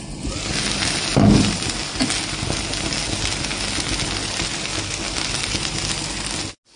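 A pan of shakshuka sizzling steadily on the stove, with one brief loud knock about a second in. The sizzle stops abruptly near the end.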